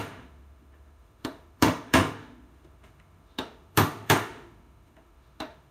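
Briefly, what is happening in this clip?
Hammer striking a steel punch on the bolt ends of a flexible coupling drive gear, staking the bolts and nuts as a safety lock: repeated sharp metallic blows, often in quick pairs, some with a short ring.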